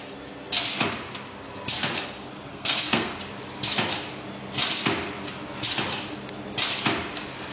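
Minipack 150 packing machine with its Minifill pump running through repeated packing cycles: sharp mechanical strokes with a short hiss, about one a second, over a steady motor hum.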